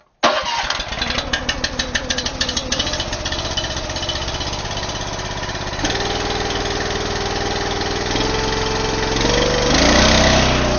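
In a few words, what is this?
log splitter engine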